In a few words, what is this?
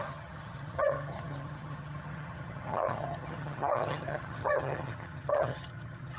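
dog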